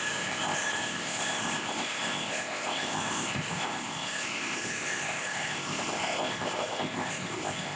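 Cordless stick vacuum running steadily with a high motor whine, its powered floor head pushed over a hard laminate floor.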